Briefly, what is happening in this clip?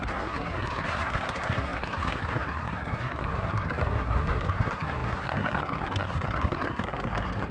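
Steady road and wind noise of a moving car: tyre rumble with air rushing past.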